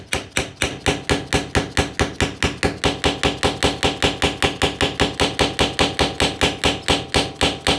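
Hammer tapping a metal pipe in quick, even strikes, about five a second, driving a new shift shaft oil seal into a Kawasaki Ninja 250's engine case through a washer; the pipe rings after each strike. The tapping stops at the end as the seal seats.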